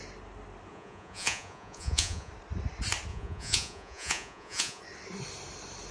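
Six sharp clicks, a little over half a second apart, from the Ray Bow RB1122 Max flashlight being handled and worked, with a faint low rumble between them.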